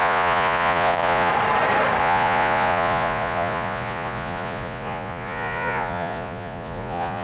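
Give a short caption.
A few quick tennis ball strikes ending a point.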